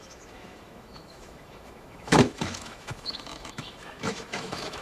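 A single sharp wooden knock about two and a half seconds in, followed by a few fainter knocks.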